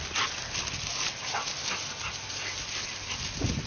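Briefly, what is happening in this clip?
Two dogs, a large one and a puppy, playing rough, with brief yips and whimpers.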